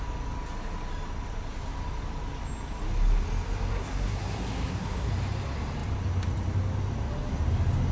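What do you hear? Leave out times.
Interior of a bus on the move: the engine's low, steady rumble.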